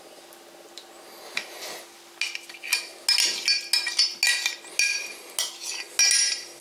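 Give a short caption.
A metal spoon clinking sharply against a glass measuring jug and a stainless steel bowl as thick Greek yoghurt is scraped out.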